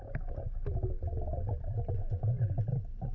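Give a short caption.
Underwater sound picked up by a camera in a waterproof housing on a speargun: a steady low rumble of moving water with gurgling and many small clicks and knocks throughout.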